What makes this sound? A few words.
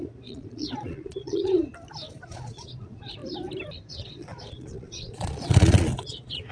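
bird wings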